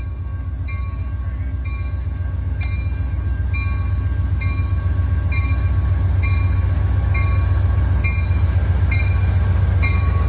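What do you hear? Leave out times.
GE P42DC diesel locomotive approaching and passing.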